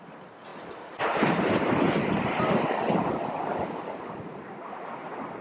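Surf breaking on a sandy beach, mixed with wind on the microphone: the noise comes in suddenly about a second in, stays loud for a couple of seconds, then eases to a steady wash.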